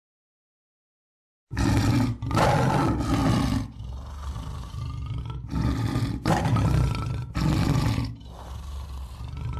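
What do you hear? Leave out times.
Tiger roaring in a run of loud bursts, each with deep rumbling low end.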